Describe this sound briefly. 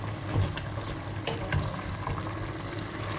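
Pork bubbling in its sauce in a stainless steel pot, stirred with a wooden spoon that knocks against the pot a few times.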